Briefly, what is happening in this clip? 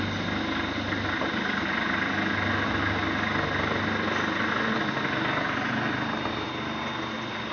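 A rotary water filter cap making machine running: a steady mechanical din with a thin high whine.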